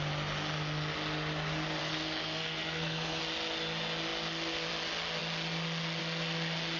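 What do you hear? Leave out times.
Diesel pickup truck's engine at full throttle under heavy load, pulling a weight-transfer sled, held at a steady high pitch with slight wavering.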